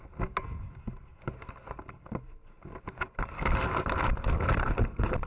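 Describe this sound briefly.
Black bear pawing and shoving a trail camera: irregular clusters of knocks, bumps and scraping against the camera housing, close on the camera's own microphone, with vegetation rustling as the camera is pushed into the plants.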